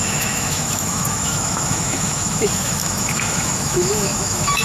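Steady high-pitched chirring of crickets or similar insects, with faint scattered clicks and a few faint distant voices; a sharp click and a momentary drop-out come near the end.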